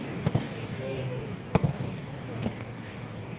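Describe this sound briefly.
Football training session on a grass pitch: about six short, sharp knocks at irregular intervals over a steady open-air background, with faint distant voices.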